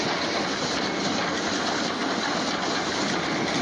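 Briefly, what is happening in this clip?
Bulldozer working: its diesel engine running under a dense clatter of the steel tracks, with a thin high whine that wavers in pitch.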